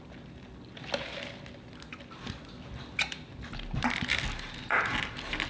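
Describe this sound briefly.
Close-miked mouth sounds from sipping a fountain drink through a straw. There are a few soft clicks and a brief slurp early on.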